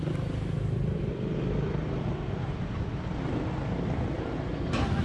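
Small motor scooter engine running at low speed as the scooter rolls slowly, a steady pulsing rumble. A single sharp knock about five seconds in.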